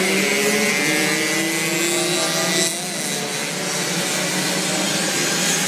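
Several racing mopeds' small engines running hard at once, their buzzing pitches overlapping and rising and falling as the bikes lap the track. The sound dips briefly about three seconds in.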